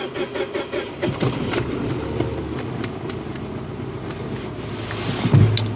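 Car engine cold-starting at about 20 °F: a short burst of cranking pulses, then it catches and settles into a steady idle near 880 rpm. A single sharp thump near the end.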